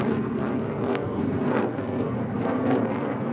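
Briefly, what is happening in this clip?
F-35 Lightning II's F135 jet engine roaring loudly during a high-g flying pass, with a ragged crackle running through it.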